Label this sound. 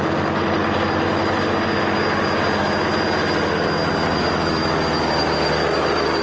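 semi truck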